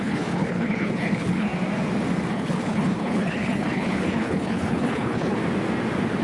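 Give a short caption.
Steady noise of several racing kart engines running, echoing in an enclosed arena, with spectators talking over it.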